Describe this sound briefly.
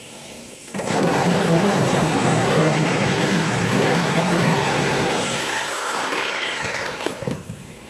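Scattered clanks and knocks of sheet metal being worked.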